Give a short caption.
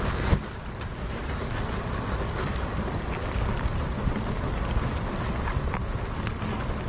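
Black plastic trash bag crinkling and rustling as it is handled and pulled on as a poncho, over a steady hiss of rain.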